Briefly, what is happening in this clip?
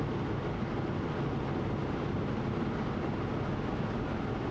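Steady low road and engine noise of a moving car, heard from inside the cabin.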